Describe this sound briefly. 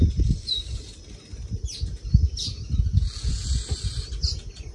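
Birds chirping in the background.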